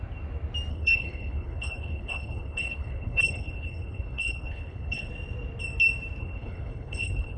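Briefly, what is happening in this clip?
Bell miners calling.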